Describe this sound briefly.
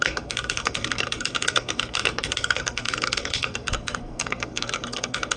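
Fast, continuous typing on a Gingham through-hole mechanical keyboard fitted with lubed Gateron Yellow KS3 linear switches, an FR4 plate and Tai-hao ABS keycaps.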